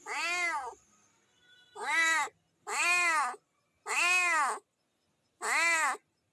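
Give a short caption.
Male cat meowing over and over.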